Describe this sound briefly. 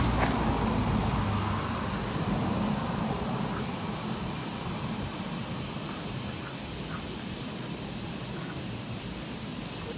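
Steady, high-pitched chorus of insects singing, with a few faint clicks and rustles near the phone.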